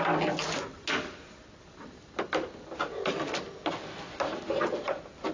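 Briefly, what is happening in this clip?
Plastic 5-gallon fuel cans shifted in a wooden holder as bungee cords are hooked across them: irregular clunks, rattles and clicks.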